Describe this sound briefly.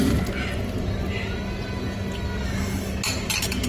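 Ladle clinking against a metal wok of simmering chicken soup, three sharp knocks over a steady low hum and hiss from the stove and the simmering broth.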